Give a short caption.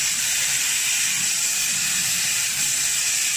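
Plasma torch of a HITEC HTP-1530R CNC tube cutter cutting a metal pipe: the arc gives a loud, steady, high-pitched hiss.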